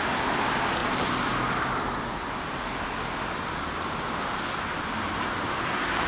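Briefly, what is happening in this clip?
City road traffic.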